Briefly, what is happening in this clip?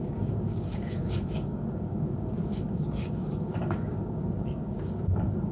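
Knife slicing raw ribeye on a plastic cutting board: a run of short, soft scraping strokes of the blade through the meat.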